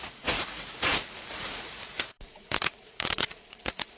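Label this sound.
wire brush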